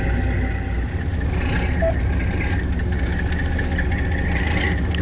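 Fishing boat's engine running steadily at low speed, a loud low hum under a haze of wind and water noise. There is a single light click about five seconds in.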